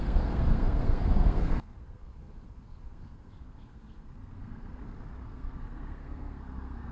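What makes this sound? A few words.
motorcycle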